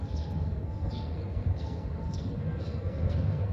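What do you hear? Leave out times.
Hakodate city tram with a steady low rumble.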